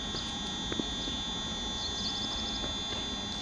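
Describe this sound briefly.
SNCB AM409 electric multiple unit standing at the platform, its onboard equipment giving a steady hum with a high whine.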